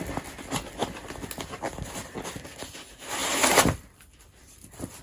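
Rolled diamond painting canvas being unrolled and laid flat: the stiff sheet crackles and rustles, with a louder swish about three and a half seconds in.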